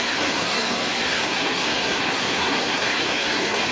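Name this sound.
freight train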